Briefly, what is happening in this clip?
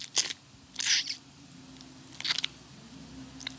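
Gel-bead mesh stress ball squeezed in the hands: irregular short crackly squishing sounds, half a dozen or so, as the beads press and bulge through the net.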